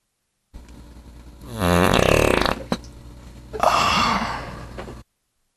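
A long rattling body noise from a person, falling steeply in pitch, about two seconds in, followed a second later by a shorter breathy, hissing sound. It comes after a brief dead silence and over faint hiss.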